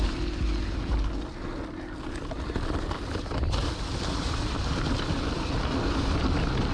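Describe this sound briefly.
Mountain bike rolling along a dirt trail: wind noise on the camera microphone over tyre rumble and frame rattle.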